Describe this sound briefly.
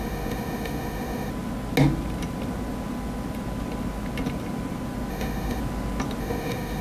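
Metal clicks of a lock pick and tension tool working the pins of an Opnus UX 13-pin lock.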